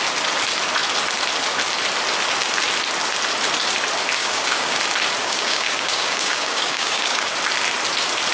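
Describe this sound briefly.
Steady rain falling on a wet courtyard deck and plants: an even hiss with scattered individual drops ticking through it.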